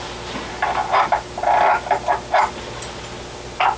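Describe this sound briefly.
Speaker cables and their plugs being handled by hand at the back of bookshelf speakers: scattered, irregular quiet clicks, taps and rustles as the wires are disconnected and reconnected.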